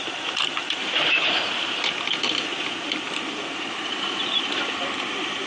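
Outdoor savanna ambience: a steady high-pitched hiss with a few sharp clicks in the first half.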